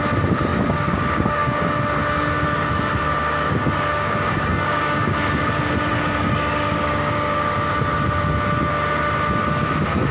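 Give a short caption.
Fishing boat's engine running steadily, a constant hum with several held tones.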